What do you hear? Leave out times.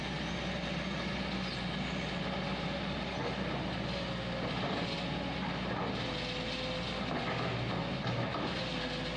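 Kobelco SK200 hydraulic excavator's diesel engine running steadily while the boom and arm work.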